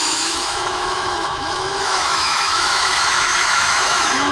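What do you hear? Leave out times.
Huina RC excavator's electric motors and gearboxes whining as the boom, arm and bucket move, the pitch gliding up and down as each motor starts and stops.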